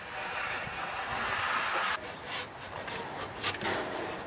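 Fiberglass water rocket sliding along a metal guide rail onto its launch tube: a steady rubbing scrape for about two seconds that cuts off, then a few light clicks and one sharp click near the end.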